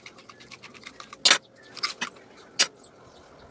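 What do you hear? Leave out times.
Pliers and the metal parts of a small DC motor clicking and clinking as it is taken apart by hand.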